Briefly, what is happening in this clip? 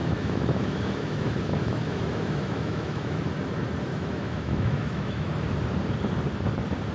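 Road traffic heard from a moving motorbike.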